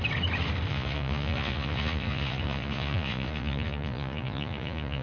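Outdoor background noise: a steady low rumble, with a few short high chirps in the first half second.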